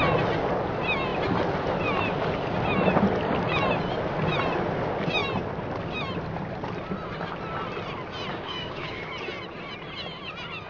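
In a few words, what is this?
birds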